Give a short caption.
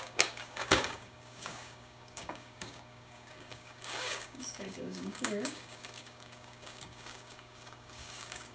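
Art supplies being packed into a zippered sketch-kit case with mesh netting pockets: scattered clicks, taps and rustles as pencils and small containers are handled and pushed into place, with a few sharper clacks.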